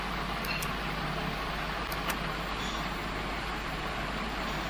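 Steady background hiss and low hum in the room, with a few faint clicks of a computer mouse as regions are ticked.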